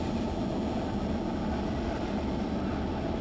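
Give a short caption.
Freight train of tank cars rolling past with a steady rumble of wheels on rail.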